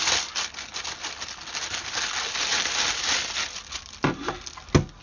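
Clear plastic bag crinkling and rustling as a guitar pedal is pulled out of it by hand, then two thumps a little after three and a half and four and a half seconds in as the pedal in its foam packing is handled on the table, the second the louder.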